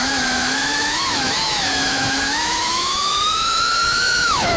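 FPV quadcopter's brushless motors whining over a rush of noise, the pitch wavering up and down with the throttle. The whine climbs steadily for about two seconds, then drops sharply near the end as the throttle is pulled back.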